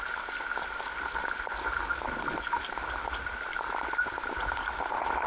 Narkūnai, Lithuania, pond underwater
Underwater microphones in a pond near abandoned raillway
Utenos rajono savivaldybė, Utenos apskritis, Lietuva